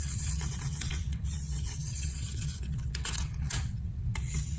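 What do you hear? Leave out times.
A 1500-grit diamond stone in a KME guided-rod holder drawn in light strokes along a knife's AUS-10 steel edge, giving a faint steady scratching hiss, as one side of the edge gets a little more work near the heel. A few sharp clicks from the jig and holder come through.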